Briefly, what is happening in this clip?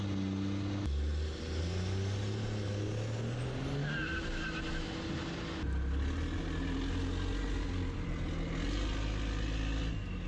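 Cummins diesel pickup accelerating hard, its engine note climbing and dropping back several times as it shifts up.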